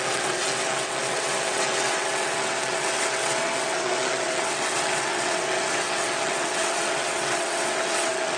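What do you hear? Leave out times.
Outboard motor of a motor launch running steadily.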